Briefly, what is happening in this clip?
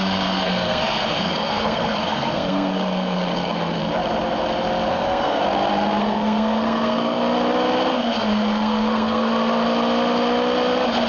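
Caterham R400's engine at speed on track, heard from the open cockpit. Its note rises under acceleration and drops and steps as the car shifts gear and slows for corners, over steady wind rush.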